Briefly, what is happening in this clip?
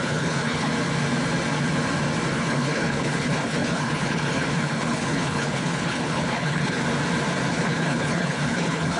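Steady low mechanical hum of a fan running.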